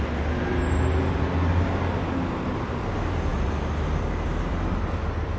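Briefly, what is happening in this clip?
Car engines and road traffic.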